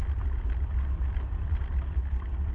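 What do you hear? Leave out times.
Steady low rumble of wind buffeting a handlebar-mounted camera's microphone, mixed with bicycle tyres rolling over a dirt and gravel path, with scattered small clicks and rattles.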